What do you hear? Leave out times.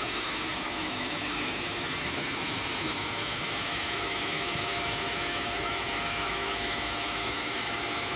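15-year-old Carpathian SMSA 110 semi-automatic horizontal band sawmill running steadily, a loud even hiss from the saw.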